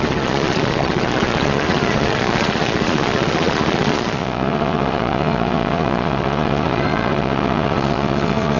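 Motor launch's engine running steadily under way, with a loud rush of wind and water over it that drops away about halfway through, leaving the engine hum.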